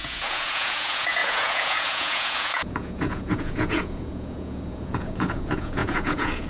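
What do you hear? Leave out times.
Steak searing in a cast-iron skillet.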